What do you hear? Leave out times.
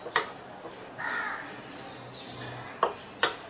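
A spatula stirring dry grated coconut as it roasts in a nonstick pan, with short scraping sweeps and several sharp taps of the spatula on the pan.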